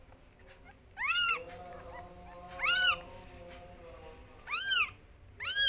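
Newborn kittens mewing: four short, high-pitched cries, each rising and then falling in pitch, spaced one to two seconds apart.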